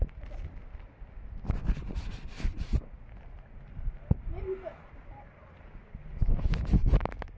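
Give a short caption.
Strong, gusty wind buffeting the microphone over the hiss of heavy rain.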